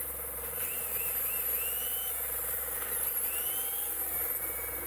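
Electric hand drill running steadily, its bit boring into the aluminium crankcase of a Honda TMX 155 beside a fitted sleeve insert. This is the hole to be tapped for a 5 mm locking screw that keeps the sleeve from turning.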